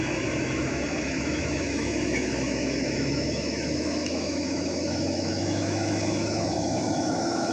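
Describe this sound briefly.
Diesel engines of loaded Hino and Fuso dump trucks labouring uphill under heavy load, a steady drone that swells slightly as the trucks pass.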